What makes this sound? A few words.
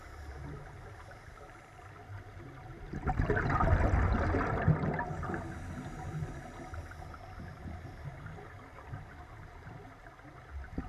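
scuba bubbles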